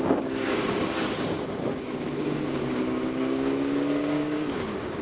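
Honda CBR600RR inline-four engine running under way, its note rising gradually, then dropping away a little before the end as the throttle is eased. Wind rushes past the microphone.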